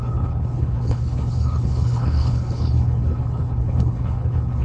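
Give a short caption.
A dog panting close by while being petted, over a steady low hum and scattered light clicks.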